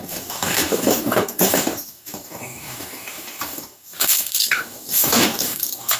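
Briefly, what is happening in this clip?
Electrical cable being untangled, lifted and dragged across the floor.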